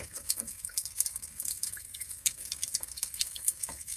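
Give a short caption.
Water trickling and dripping over sandstone rock. It makes a continuous patter of many small, irregular drips and splashes.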